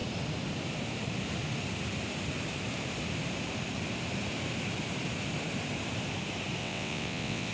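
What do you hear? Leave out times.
Steady, unbroken rush of flowing floodwater from a swollen stream or river close by.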